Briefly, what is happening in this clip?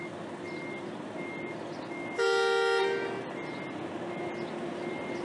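Vehicle horns honking.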